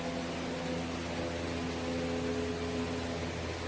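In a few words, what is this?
spray gun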